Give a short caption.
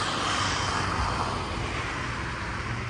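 Road traffic: a motor vehicle passing.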